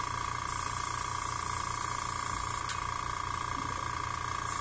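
Airbrush hissing out air in two spells of about two seconds each while its trigger is held, with a click between them, over a steady electric hum. Air is being let through the airbrush to read the working pressure on the compressor's regulator gauge, set to about 30 PSI.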